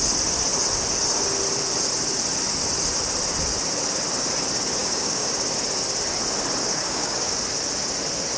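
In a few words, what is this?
insects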